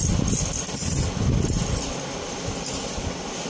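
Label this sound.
bangles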